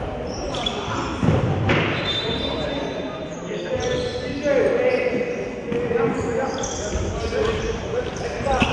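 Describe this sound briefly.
Indistinct voices mixed with repeated short knocks and clatter, echoing in a large room.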